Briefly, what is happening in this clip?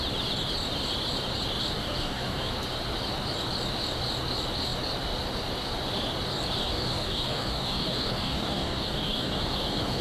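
Insects chirping in a steady, fast, pulsing trill.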